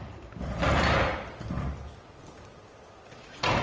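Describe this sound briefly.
Several loud thumps and knocks on a stage floor from performers moving and chairs being set down.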